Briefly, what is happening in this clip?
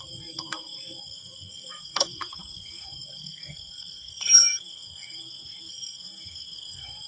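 A steady, pulsing chorus of crickets chirping throughout.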